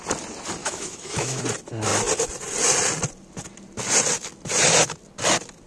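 Insulation pad being laid onto a beehive's frames and pressed and smoothed by hand: a run of short rustling, brushing strokes of hand and pad against the fabric and the wooden hive box, most of them in the second half.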